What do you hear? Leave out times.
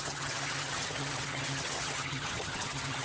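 Spring water running over rocks in a small creek bed, a steady rush with no break.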